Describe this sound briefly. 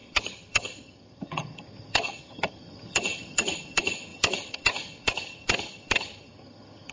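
Hammer striking the top of a steel rod set in a bolt hole through a pressure-treated 6x6 sill plate.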